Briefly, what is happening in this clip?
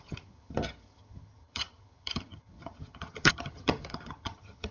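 Screwdriver tightening a terminal screw in a plastic 30 amp junction box, with irregular small clicks and taps of the box being handled.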